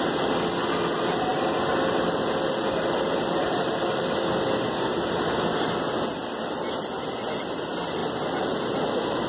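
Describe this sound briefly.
Steady loud mechanical din of slaughterhouse processing-line machinery: an even rushing noise with no clear beat or pitch.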